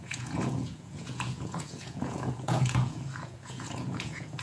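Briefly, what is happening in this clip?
A wooden spoon stirring and pressing pandan leaves blanching in a stainless-steel pot of hot water: irregular knocks, scrapes and crunchy rustles.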